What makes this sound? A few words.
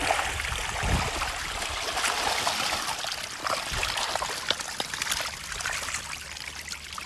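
water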